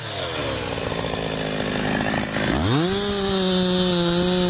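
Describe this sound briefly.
Stihl two-stroke chainsaw idling.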